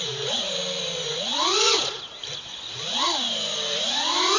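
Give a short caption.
FPV quadcopter's brushless motors whining. The pitch keeps swooping up and down as the throttle is punched and chopped through flips and dives.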